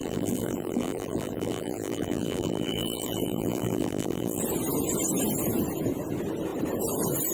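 Rumble of a train's wheels and running gear as it moves slowly over the tracks, heard from its open doorway, with two sharp knocks about half a second in and wind on the microphone.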